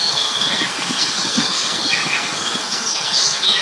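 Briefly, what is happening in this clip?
Songbirds twittering in quick runs of short, falling notes over the low, steady hum of honeybees flying around a hive entrance. The birdsong is the loudest part.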